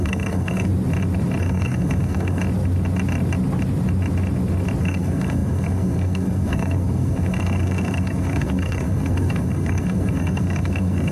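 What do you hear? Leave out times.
Motorboat running at cruising speed: a steady engine drone with water rushing along the hull.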